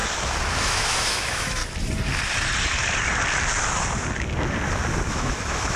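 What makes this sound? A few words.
skiing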